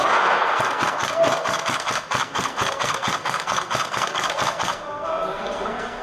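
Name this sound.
airsoft rifle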